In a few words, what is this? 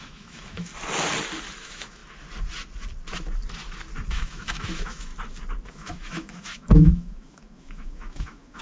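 knocking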